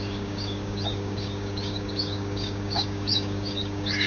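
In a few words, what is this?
duckling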